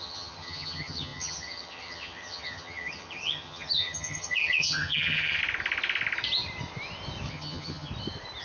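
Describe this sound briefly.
Common nightingale singing in loud, separate phrases with pauses between them.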